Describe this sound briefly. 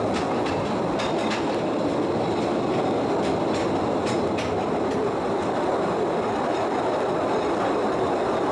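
Postojna Cave narrow-gauge tourist train running along its track, a steady rumble and clatter of wheels on the rails.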